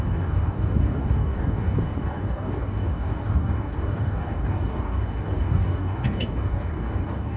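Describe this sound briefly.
Mitsubishi Fuso 8DC11 V8 diesel truck engine idling steadily.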